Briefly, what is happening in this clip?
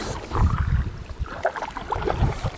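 Kayak paddle strokes: the blades dipping and pulling through the water, with splashing, dripping and a few light knocks.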